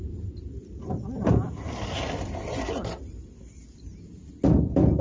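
Rubbing and rustling with a short hiss in the middle, then two sharp knocks about half a second apart near the end.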